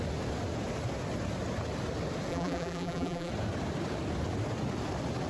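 Mountain river rushing over boulders and a small cascade: a steady, loud rush of water.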